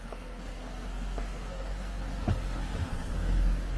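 A small car driving slowly toward the listener, its engine and tyre rumble growing steadily louder and loudest near the end. A single sharp click sounds a little past halfway.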